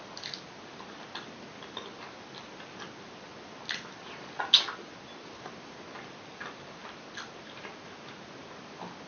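Close-miked finger-food handling: sparse small clicks and sticky taps as fingers pick at fried potatoes and dip into a glass of red sauce, with a sharper click about four and a half seconds in.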